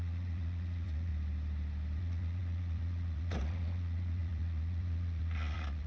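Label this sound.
car engine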